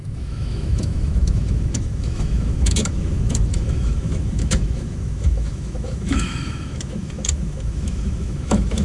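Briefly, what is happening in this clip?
Irregular metallic clinks, rattles and knocks from hands and tools working in a bus's under-dash wiring, over a steady low rumble.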